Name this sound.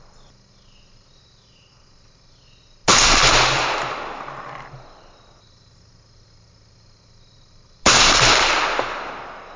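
rifle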